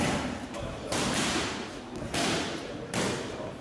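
Boxing gloves striking handheld focus mitts. There are four sharp smacks at uneven intervals, each trailing off briefly.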